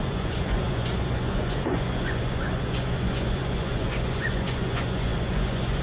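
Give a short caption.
Steady distant city traffic hum with a low drone.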